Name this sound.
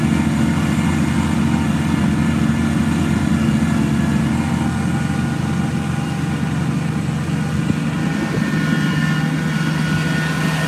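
tractor engine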